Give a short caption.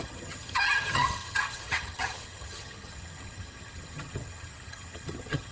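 A few loud, high-pitched calls in short bursts.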